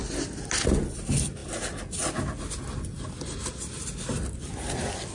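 Cotton-gloved hands handling a cardboard packaging folder, making faint rustling and scraping. A few short, sharper crinkles come in the first couple of seconds as a print is worked out of the card.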